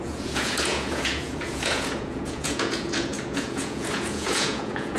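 Paper packaging crinkling and rustling in irregular bursts as a parcel is unwrapped by hand, with a louder crackle near the end.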